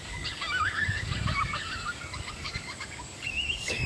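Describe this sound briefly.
Coyote vocalizing.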